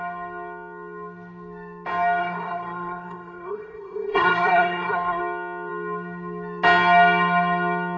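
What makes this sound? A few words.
church bell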